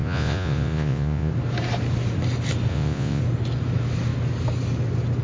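A steady low machine hum, with brief scraping and rustling a few times.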